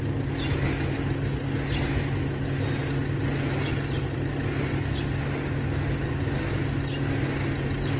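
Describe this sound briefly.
FS64 level-crossing bell ringing steadily in a continuous repeating pattern, the warning that the crossing is closing for an approaching train.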